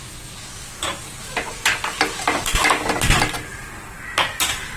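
A few light kitchen clicks and taps at irregular intervals, about eight in all, over a faint hiss.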